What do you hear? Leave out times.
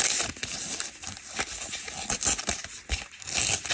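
A Panini foil sticker packet crinkling and being torn open by hand, in short ripping bursts, along with the rustle of stickers being handled.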